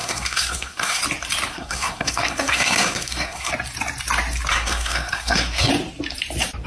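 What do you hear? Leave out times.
A Rottweiler biting and chewing raw meat on the bone, with many quick, irregular crunching and smacking bites.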